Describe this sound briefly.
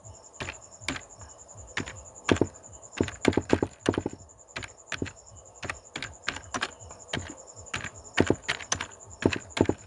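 Typing on a computer keyboard: irregular runs of key clicks.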